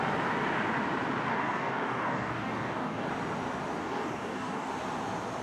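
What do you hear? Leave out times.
Steady road traffic noise that swells and eases slowly as vehicles pass.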